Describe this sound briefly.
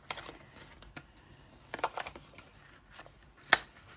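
Scattered light clicks and taps of small hand tools and plastic blister packaging being handled and set down on a desk, irregular.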